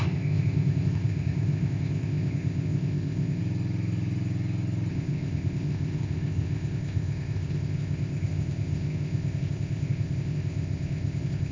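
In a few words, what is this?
ATV engine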